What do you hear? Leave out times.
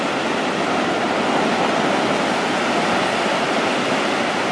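Ocean surf breaking on a sandy beach: a steady rushing wash of waves.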